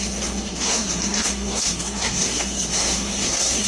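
White paper crinkling and rustling in short, irregular crackles as it is folded over a seasoned raw ground-beef patty.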